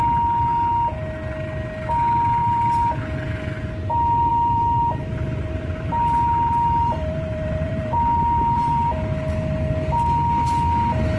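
Level-crossing warning alarm sounding a steady two-tone hi-lo, about one second on each note, over the low rumble of a diesel locomotive approaching.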